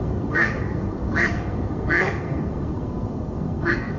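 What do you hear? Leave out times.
Mallard quacking.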